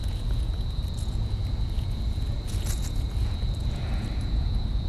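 Steady high-pitched insect chorus, a single unbroken tone, over a low rumble. There is a brief rustle about three seconds in.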